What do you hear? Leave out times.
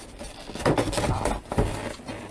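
Cardboard action-figure window box and its clear plastic tray being handled as the box is opened and the tray slid out: scattered taps and scrapes on cardboard with crinkling of plastic.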